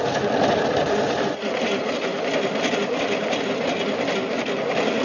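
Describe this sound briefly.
Pedal-operated rice thresher, its treadle-driven spiked drum spinning with a steady whirring rattle as rice bundles are held against it to strip off the grain.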